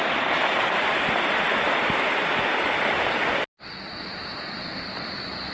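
Steady rushing outdoor noise that stops abruptly about two-thirds of the way through. It comes back quieter, with a steady high-pitched whine on top.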